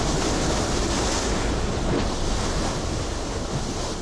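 Churning, splashing water: a loud, steady rushing wash with a couple of sharper splashes in the middle, slowly fading toward the end.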